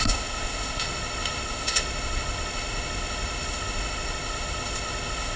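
A few sharp computer mouse clicks and keyboard keystrokes, the loudest about a quarter second in, then sparse faint clicks.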